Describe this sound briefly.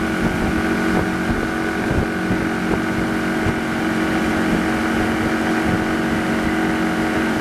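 Tow boat's inboard engine running steadily at towing speed, a constant hum under the rush of the wake.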